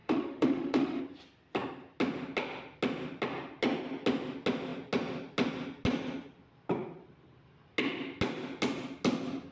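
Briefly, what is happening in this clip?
Hammer driving nails into wooden formwork boards: a few scattered blows.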